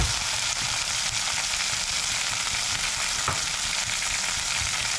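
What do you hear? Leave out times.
Frozen sweet corn and peas sizzling in hot mustard oil in a stainless steel kadhai.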